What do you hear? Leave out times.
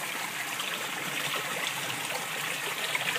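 Small mountain stream flowing.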